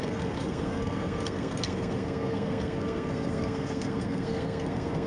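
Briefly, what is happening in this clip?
Steady cabin noise inside an Airbus A320-214 on final approach: the roar of airflow over the fuselage with the hum of its CFM56 turbofan engines.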